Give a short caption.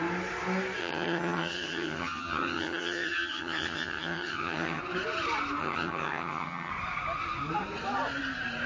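A car doing donuts.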